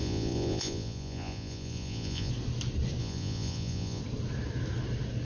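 A vintage Sabre Japan hawkbill folding pruning knife's blade snapping open against its strong backspring, giving one sharp metallic click about half a second in. A much fainter click follows about two seconds later, over a low steady hum.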